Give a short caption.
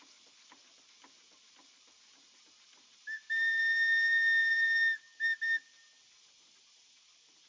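Portable steam engine's steam whistle.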